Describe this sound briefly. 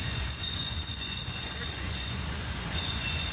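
CSX Q125 double-stack intermodal freight train rolling past, its cars giving a steady loud rumble on the rails. High-pitched squealing from the wheels comes and goes over it throughout.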